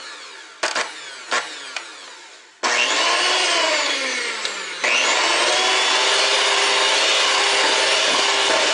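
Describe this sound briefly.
Handheld electric mixer whining as its beaters whip cake batter in a metal bowl.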